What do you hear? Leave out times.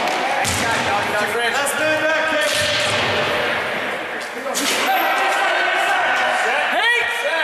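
Broomball game in an indoor ice rink: players and bench voices shouting over one another, with frequent sharp knocks and slams from brooms and the ball striking the ice and boards, echoing in the arena.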